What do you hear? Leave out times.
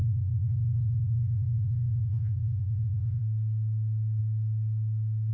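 Large Korean bronze temple bell (beomjong). It hums low as the last stroke dies away.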